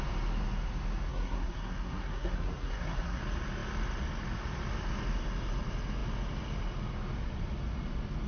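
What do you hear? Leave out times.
Steady road and engine rumble of a car driving in city traffic.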